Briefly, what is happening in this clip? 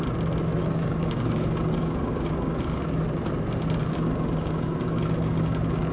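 Boat engine running steadily with an even low hum.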